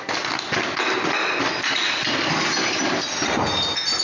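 A plastic bottle tumbling down marble stairs, a dense run of knocks and clatters as it bounces from step to step and strikes glass bottles, with glass clinking. The clatter dies away near the end.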